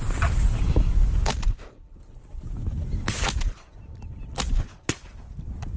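Shotgun shots: about five sharp reports spread over roughly four seconds, the first about a second in, two of them in quick succession. Wind rumbles on the microphone until just after the first shots.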